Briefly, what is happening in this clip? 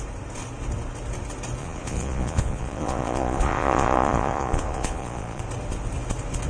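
Electric arc welding on a large steel spiral pipe: a steady, irregular crackle of the arc with a low hum underneath.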